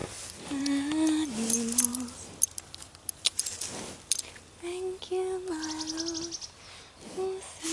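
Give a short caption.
A woman softly humming a slow, simple tune in held notes that step down in pitch, in four short phrases with pauses between them.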